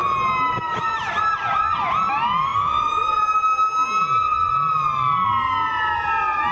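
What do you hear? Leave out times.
Several police car sirens sounding at once, their wails rising and falling out of step with each other over a steady high tone.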